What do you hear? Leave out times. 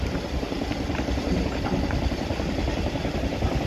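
Construction machinery engine running steadily with a low rumble.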